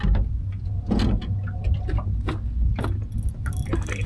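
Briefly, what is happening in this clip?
Small waves lapping against a boat's hull over a steady low rumble, with scattered light clicks and knocks of fishing tackle being handled.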